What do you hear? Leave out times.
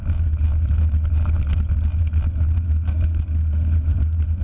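Mountain bike rolling over a dirt and gravel track, heard through a handlebar-mounted action camera as a loud, steady low rumble with scattered small clicks and rattles.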